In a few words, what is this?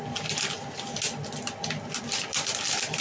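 plastic packaging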